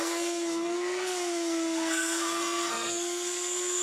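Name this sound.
power tool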